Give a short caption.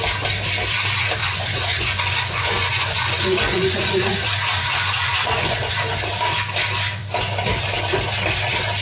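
A spoon stirring and scraping in a hot pan of browned sugar with butter just added for toffee sauce: a continuous sizzle with frequent clinks of the spoon against the pan. A steady low hum runs underneath.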